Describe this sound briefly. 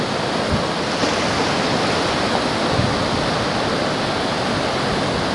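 Baltic Sea surf breaking on a sandy beach: a steady rush of waves.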